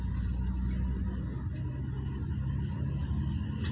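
Steady low rumble of a moving road vehicle heard from inside the cabin, engine drone and road noise, with a short click near the end.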